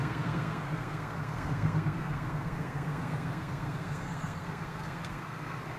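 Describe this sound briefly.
TVR S1 sports car's exhaust note.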